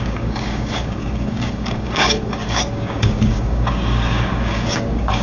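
Paintbrush strokes over a glued paper napkin on a small wooden birdhouse: faint scratchy rubbing, with a few light taps of the brush or wood, the loudest a little over one and a half seconds in.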